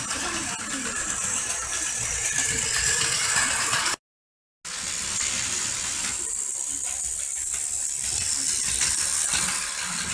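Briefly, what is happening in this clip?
Plarail toy train running on plastic track: its small battery motor and gearbox whir and the wheels rattle steadily over the track joints.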